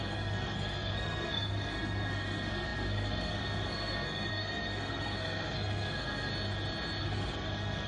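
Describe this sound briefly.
Steady drone of a helicopter's engine and rotor, with several steady humming tones.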